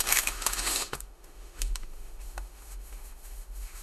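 Foil trading-card pack crinkling as it is torn open, then a few light clicks and rustles of the cards being handled.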